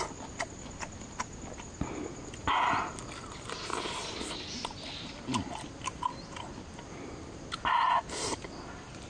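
A man eating roast chicken: chewing, lip smacking and tearing bites, a scatter of short wet clicks with two louder rough bursts, about two and a half seconds in and again about seven and a half seconds in.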